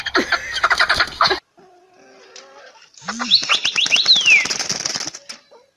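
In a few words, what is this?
chicken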